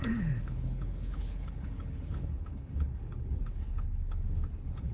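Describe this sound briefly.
A van on the move, heard from inside the cab: steady low engine and road rumble, with a faint regular ticking through much of it.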